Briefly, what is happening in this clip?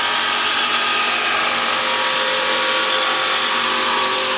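Protool JSP 120 E jigsaw cutting through 18 mm dry plywood with a clean-cut blade and the pendulum action switched off.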